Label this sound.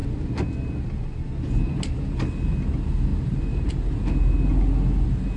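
vehicle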